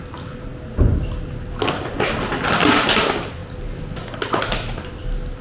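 Plastic snack packet crinkling and rustling as it is picked up and handled, loudest for about a second and a half around the middle, after a soft thump about half a second in.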